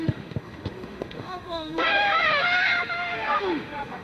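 A football kicked with a sharp thud about a third of a second in, followed by a few lighter knocks. From about halfway, several high young voices shout at once for nearly two seconds.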